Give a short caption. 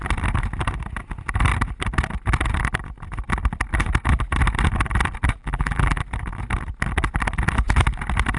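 Wind buffeting the microphone of a mountain bike's action camera, mixed with tyres rolling over rocky dirt singletrack and the bike and mount rattling on the bumps, in constant uneven jolts.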